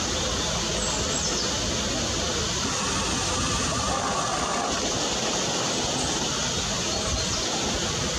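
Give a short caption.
Steady outdoor background hiss with a few faint, short, high chirps.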